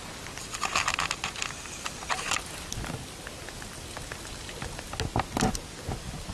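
Scattered crackles and sharp snaps of twigs and dry forest litter as a black bear moves through the brush. There is a cluster about half a second in, two loud snaps a little later, and more irregular snaps in the second half.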